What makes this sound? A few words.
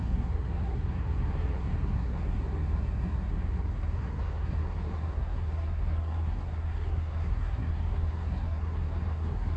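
diesel train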